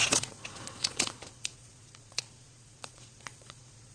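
Clear plastic bag crinkling faintly as it is handled with coin capsules inside: a short rustle at the start, then scattered sharp little clicks and crackles that thin out toward the end.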